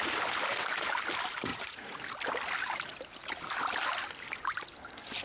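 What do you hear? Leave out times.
Geese bathing in shallow water, splashing and dipping.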